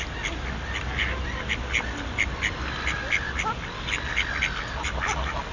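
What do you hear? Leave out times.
Ducks quacking among many small birds chirping, over a low steady rumble.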